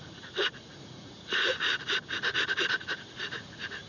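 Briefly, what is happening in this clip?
A young woman crying quietly and close to the microphone: two sharp, breathy sniffs or gasps.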